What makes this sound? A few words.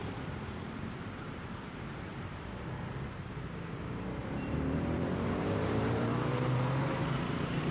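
traffic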